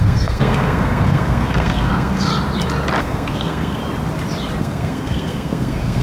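Outdoor ambience: small birds chirping faintly and intermittently over a low steady rumble, with a few light clicks.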